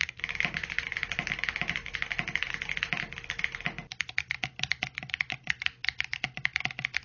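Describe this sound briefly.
Fast, continuous typing on a Geonworks Frog Mini mechanical keyboard with Geon Clear switches and full metal keycaps, with a small piece of foam added inside the case. The typing breaks off briefly a few times.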